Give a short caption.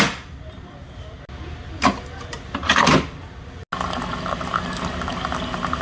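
Keurig single-serve coffee maker: a few sharp clicks as the machine is handled and its buttons pressed.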